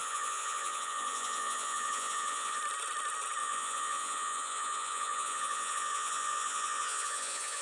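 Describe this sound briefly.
Small motor-driven wooden spinner whirling its flyer and bobbin as it twists yarn, with a steady high-pitched whine and squeal from the motor and spinning bearings.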